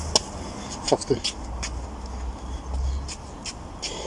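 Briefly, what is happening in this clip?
Heavy breathing and scuffing of hands and feet on grass from a man doing burpees with press-ups.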